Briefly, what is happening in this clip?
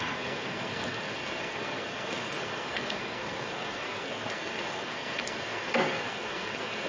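Steady rain during a thunderstorm.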